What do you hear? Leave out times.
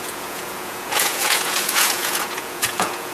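Irregular bursts of crinkling and rustling from a plastic zip-top bag and aluminium foil as seasoned chicken drumsticks are taken out of the bag and laid into a foil-lined pan, about seven bursts spread through the stretch. A faint steady hum runs underneath.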